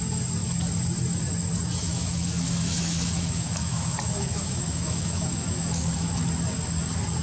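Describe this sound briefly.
A steady, high-pitched insect drone over a low rumble.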